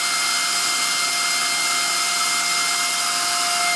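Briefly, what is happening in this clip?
Atlas Copco ZR 250 two-stage oil-free rotary screw air compressor running steadily: a loud, even hiss with several steady whining tones.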